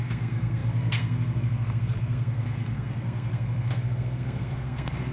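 A steady low mechanical hum, even and unchanging, with a few faint light clicks.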